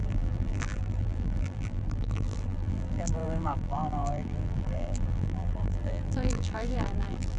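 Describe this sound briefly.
Steady low rumble of a Chevrolet on the move, heard inside its cab: engine and road noise.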